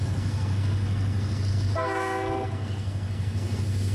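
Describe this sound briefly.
A diesel locomotive's Leslie RS3K chime air horn sounding for a grade crossing: two short blasts.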